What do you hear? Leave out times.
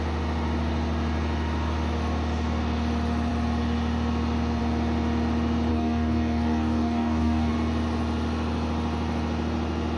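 Sennebogen 825M material handler's diesel engine running steadily while the machine works its boom and slews. The level swells slightly and eases off at times.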